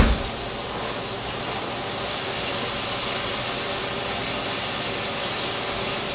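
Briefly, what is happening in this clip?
Handling of a wall oven's door and racks: a few sharp metal knocks and clatters.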